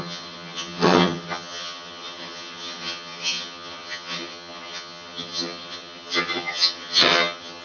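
Close-miked eating sounds: chewing and lip smacking over boiled pork and rice eaten by hand, with three louder wet mouth noises and a few light clicks of dishes and cutlery.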